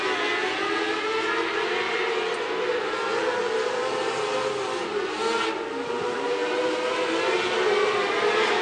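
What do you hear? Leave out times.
A field of 600cc micro sprint car engines racing together, a dense high-revving drone that keeps wavering up and down in pitch as the cars lap the dirt oval.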